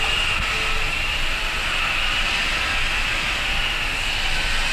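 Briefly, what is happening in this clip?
Steady low hiss of background noise.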